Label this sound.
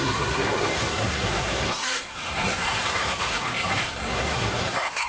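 truck horn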